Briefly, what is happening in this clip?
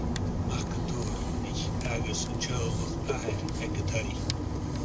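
Car engine and tyre noise heard from inside the cabin on a rough single-track road: a steady low rumble with the engine note dropping and rising again as the car drives on.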